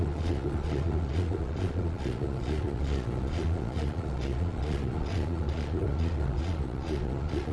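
Duewag GT8 articulated tram from 1960 running on its rails, heard from inside the passenger saloon. A steady low rumble comes with a quick regular clatter, about three to four times a second.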